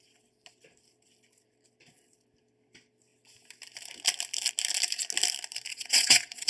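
A foil trading-card pack wrapper being torn open and crinkled by hand, starting about three and a half seconds in after a few faint clicks of cards and box being handled.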